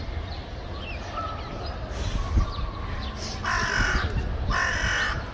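Two harsh, drawn-out bird calls, about three and a half and four and a half seconds in, with faint high peeps scattered between them.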